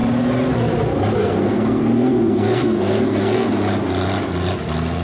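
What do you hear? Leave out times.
Demolition derby car engines revving and easing off, their pitch rising and falling, several engines at once.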